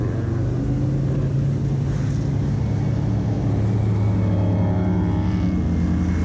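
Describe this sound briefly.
Motorboat engines running loud and steady as powerboats pass close by, their pitch shifting up and down a few times, over a continuous rush of water.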